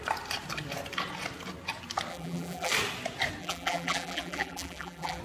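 Giant panda chewing bamboo: irregular crisp crunches and clicks, the loudest about two and a half seconds in, cutting off abruptly near the end.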